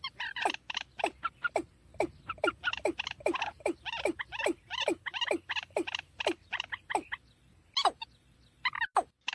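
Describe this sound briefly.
Watercock (ayam-ayaman) calling.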